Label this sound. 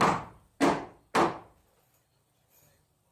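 hammer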